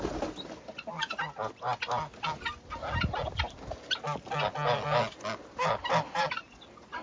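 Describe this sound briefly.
Chickens clucking and geese honking, a steady run of short overlapping calls.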